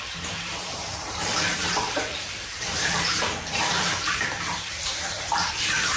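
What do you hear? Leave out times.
Bath water splashing unevenly as someone is washed in a tub.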